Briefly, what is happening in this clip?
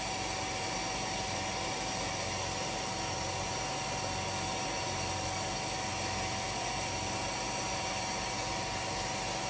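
Carpet-cleaning extraction machine running steadily, an even mechanical hum with a few constant tones.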